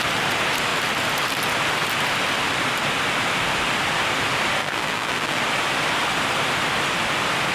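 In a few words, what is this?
running water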